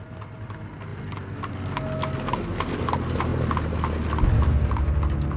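Hooves clip-clopping at a steady walk, about four steps a second, over a low drone that swells and grows louder.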